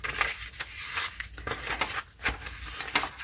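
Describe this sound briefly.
Paper rustling and crinkling as a handmade junk journal's pages, a small paper bag and envelope pockets are handled and turned, in a string of short, light rustles.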